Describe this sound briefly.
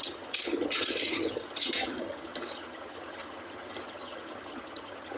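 Fried papad crunching as it is bitten and chewed.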